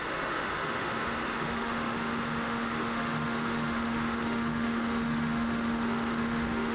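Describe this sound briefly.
Rushing, churning river water.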